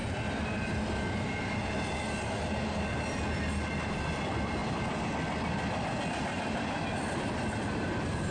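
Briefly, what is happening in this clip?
Double-stack intermodal freight train rolling past: a steady, loud rumble of steel wheels on rail from the well cars, with a few thin high tones held throughout.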